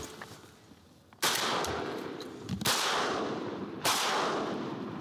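Three shotgun shots in quick succession, about a second and a half apart and then just over a second apart, each with a long echoing tail that fades into the next.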